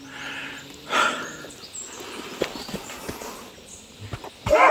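A dog barking a few times in short separate barks.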